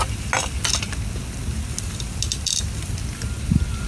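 Fish frying in hot oil in a clay pot: a faint sizzle with scattered crackles, and a few sharp clicks about two and a half seconds in.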